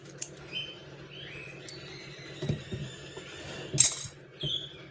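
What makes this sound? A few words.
scissors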